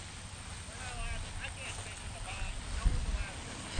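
Wind rumbling on the microphone, with faint distant talking in the middle and two sharp bumps of handling noise, one about three seconds in and a louder one at the end.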